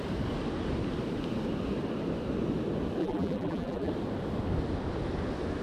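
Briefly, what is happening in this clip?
Ocean surf breaking and washing up the beach, a steady rushing wash, with wind buffeting the microphone.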